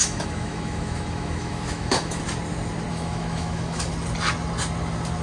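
Three short sharp clicks or knocks, the loudest about two seconds in, over a steady low hum.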